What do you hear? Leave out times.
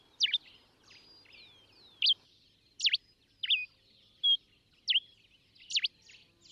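Common diuca finch (Diuca diuca) singing.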